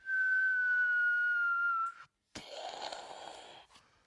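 A person whistling one long note that falls slightly, a mouth imitation of a firework rocket taking off. After a short gap comes a hissing rush lasting about a second.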